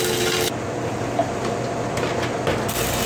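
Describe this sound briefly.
Stick arc welding on steel tube: the electrode arc crackles and sizzles steadily.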